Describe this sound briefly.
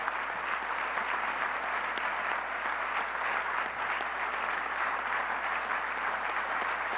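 Applause.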